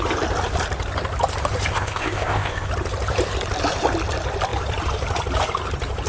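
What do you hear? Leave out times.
Water lapping and trickling against the hull of a small fishing boat, with many small splashy ticks over a steady low rumble.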